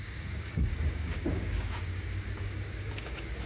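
Gas grill's stainless steel lid lifted open, with a sharp knock about half a second in and a lighter one shortly after, over a steady low hum.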